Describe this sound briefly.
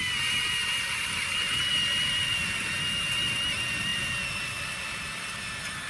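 Motor-driven ice auger boring a hole through river ice.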